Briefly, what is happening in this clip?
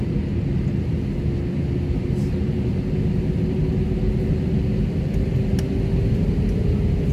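An airliner's jet engines heard from inside the cabin, spooling up for takeoff.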